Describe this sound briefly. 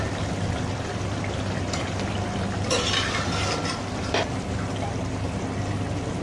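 Thick masala gravy sizzling and bubbling in a non-stick kadai, broken by a few short knocks and clatters as boiled goat trotters are put into the pan.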